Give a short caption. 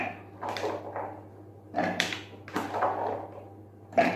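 A spoon scooping boiled chickpeas out of a bowl and tipping them into a hand blender's plastic chopper bowl.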